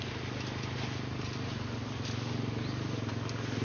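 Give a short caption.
Fire truck engine running steadily under a loud, even rushing noise.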